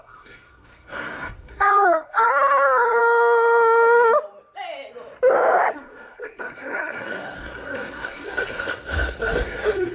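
A high-pitched voice holding one long wordless note for about two and a half seconds, rising at first and then held level, after a few short yelps. A loud short outburst follows, then breathy noise with a low thump near the end.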